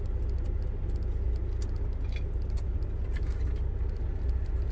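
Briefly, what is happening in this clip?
Truck engine running with a steady low rumble, heard from inside the cab. A few light clicks sound over it.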